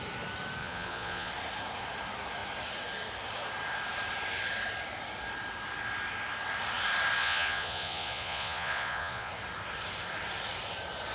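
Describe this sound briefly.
F-35B Lightning II's single F135 turbofan running: a steady jet rush with several high whining tones.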